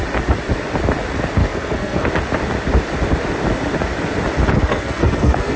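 Rooftop air-conditioning package unit running, its condenser fan blowing warm air straight up past the microphone so that the airflow buffets it in rough, uneven gusts.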